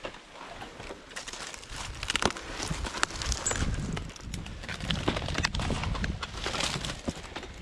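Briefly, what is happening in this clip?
Dry coconut palm fronds and husk fibre rustling and crackling, with irregular knocks and scrapes, as a climber shifts his gloved hands, legs and rope through the crown of the palm.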